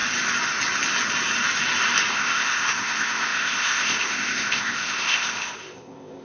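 Shiitake mushroom caps sizzling in a frying pan in a soy-sauce seasoning: a steady hiss with scattered crackles that fades out about five and a half seconds in.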